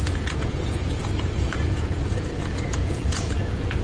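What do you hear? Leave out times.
Scattered sharp clicks and ticks of a screwdriver working screws out of an electric drill's plastic housing, with plastic and metal knocking as the drill is handled, over a steady low rumble.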